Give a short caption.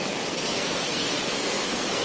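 Ice-making machinery running with a loud, steady noise, while ice pours down the machine's chute into a sack.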